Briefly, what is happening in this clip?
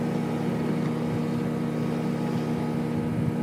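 Skid steer loader's engine running steadily as it works around a compost screener.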